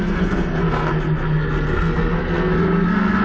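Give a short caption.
Racing motorcycle engine heard from onboard at race pace, over low wind rush.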